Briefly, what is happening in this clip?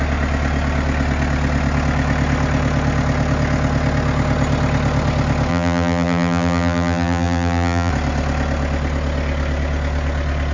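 Yanmar FX32D compact tractor's four-cylinder diesel engine idling steadily.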